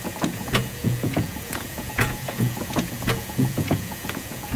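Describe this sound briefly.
Fowler K7 steam ploughing engine ticking over, its motion and exhaust giving a steady, even beat of sharp knocks over a low pulsing throb. Boiler pressure is dropping and the steam is very wet, as it is just before shutting down.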